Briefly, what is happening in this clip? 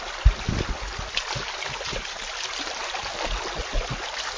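Shallow stream trickling over rocks, with footsteps splashing and slapping through the water in flip-flops.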